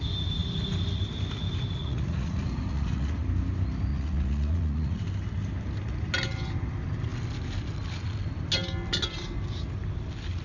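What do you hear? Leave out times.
A steel spatula knocking and scraping against an iron wok, about six sharp clanks, some ringing briefly.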